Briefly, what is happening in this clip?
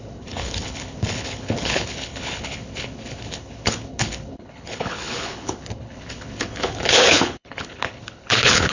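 Plastic wrap being handled.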